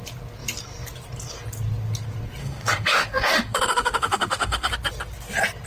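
A woman's muffled laugh behind her hand: a breathy burst about two and a half seconds in, then a pulsing hum lasting about a second and a half.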